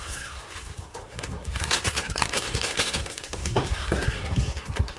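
Plastic seasoning and sauce sachets crinkling as they are torn open and squeezed, loudest in the middle, while a bird chirps the same short call a few times.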